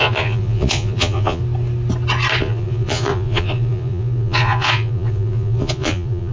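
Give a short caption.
Small depotted eyeshadow pans clicking and tapping as they are set one by one into an empty magnetic palette.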